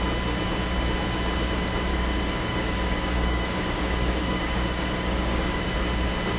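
Steady radio hiss with a low hum and faint steady whistle tones, the open-channel noise of an air-traffic radio feed between transmissions; a short click comes just before the end.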